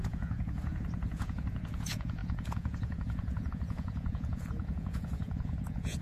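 An engine running steadily with a rapid, low thumping, and a few sharp clicks over it.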